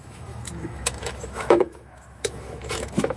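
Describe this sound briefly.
Scattered metal clicks and knocks of a 10 mm socket and ratchet being handled and fitted onto the nuts of a Toyota Yaris's plastic engine cover.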